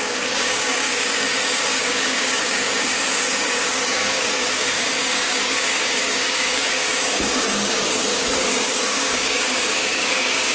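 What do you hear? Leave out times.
Vapor blasting gun spraying a jet of water and abrasive slurry driven by compressed air onto an aluminium motorcycle cylinder head inside a blast cabinet, a steady loud hiss as it strips carbon and old deposits.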